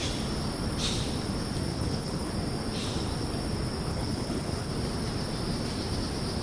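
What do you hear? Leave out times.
Steady high-pitched drone of rainforest cicadas and other insects, with short bird chirps cutting in a handful of times.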